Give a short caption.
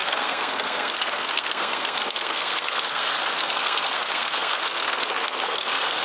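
Heavy storm rain pelting a car's roof and windshield, heard from inside the car as a dense, steady hiss full of small ticks from the drops.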